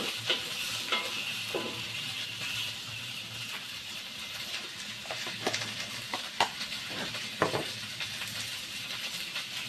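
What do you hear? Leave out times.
Vegetables sizzling as they stir-fry in a wok, with the scrape and knock of a wooden spatula against the pan every so often.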